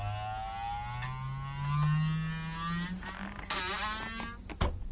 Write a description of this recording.
recorded on night ferry travemuende - trelleborg, july 19 to 20, 2008.